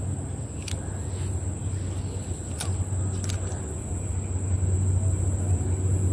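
Steady low rumble, slightly louder in the second half, with sharp clicks about a second and two and a half seconds in as hook and fishing tackle are handled.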